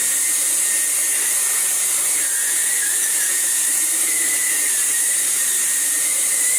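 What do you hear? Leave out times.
Vax Blade 4 cordless stick vacuum running with a steady high-pitched motor whine, its powered brush roll working over a rug and its filter freshly washed.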